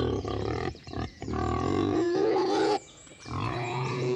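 Animal calls in several pitched bouts broken by short pauses, the longest pause about three seconds in.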